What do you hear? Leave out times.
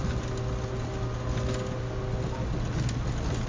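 Steady low rumble of a passenger train running, heard from inside the coach.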